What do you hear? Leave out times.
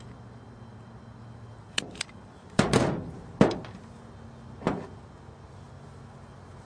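Wire strippers working on an extension cord's wires, stripping off the insulation: irregular sharp clicks and snaps of the tool's jaws, a few longer ones with a short rasp.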